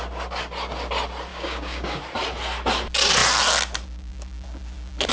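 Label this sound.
squeegee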